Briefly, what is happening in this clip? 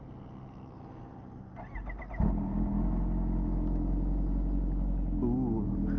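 Kawasaki H2R's supercharged inline-four being started.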